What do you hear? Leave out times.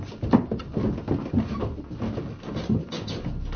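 Footsteps of several people on stairs.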